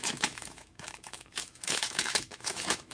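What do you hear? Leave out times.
Foil trading-card pack crinkling as it is torn open and the cards are pulled out.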